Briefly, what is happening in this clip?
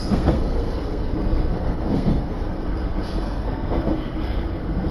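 Diesel railcar of the Koumi Line running, heard from inside the cabin: a steady rumble of the wheels on the track and the engine.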